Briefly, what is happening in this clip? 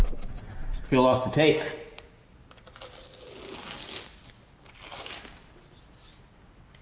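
Hands fitting a plexiglass sight-glass panel and its gaskets against the sheet-metal hydraulic tank of a skid steer and working its bolts: scattered light clicks.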